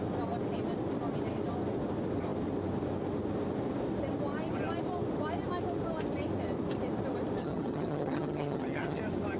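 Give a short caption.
Steady jet engine and airflow noise inside the cabin of Air Force One in flight, with reporters' voices faintly calling questions over it.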